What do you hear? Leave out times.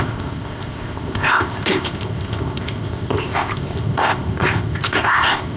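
Metal ladle knocking and scraping against a wok as chicken is stirred in coconut milk.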